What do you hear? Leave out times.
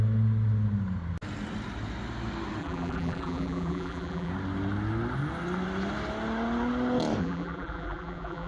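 Several performance cars accelerating hard one after another, including a Mercedes-AMG roadster and an Audi hatchback: each engine note climbs in pitch, drops at gear changes and climbs again.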